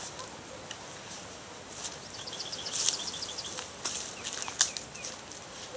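Footsteps and rustling through dry reeds and grass, in scattered light crunches and clicks, the sharpest about four and a half seconds in. About two and a half seconds in comes a short bird trill of quick, evenly spaced high notes.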